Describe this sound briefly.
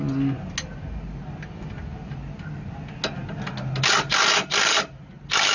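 Ratchet wrench clicking as the belt adjuster bolt on a Nissan 300ZX is turned to slacken the drive belt.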